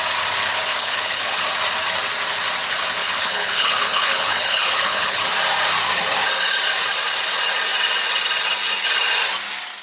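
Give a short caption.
A small battery-powered cutting tool running steadily under load as it cuts into steel stock.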